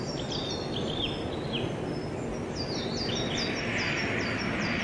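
Small birds chirping in quick runs of short falling chirps, about four a second, with a second, lower-pitched run of chirps in the first couple of seconds. A steady background noise runs underneath.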